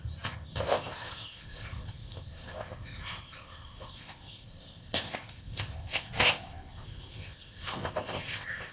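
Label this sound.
bird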